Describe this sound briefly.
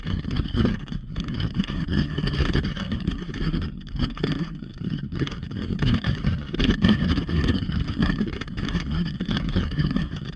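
Loud, steady rumble of wind buffeting and trail vibration on a handlebar-mounted camera's microphone during a fast ride along a dirt forest track.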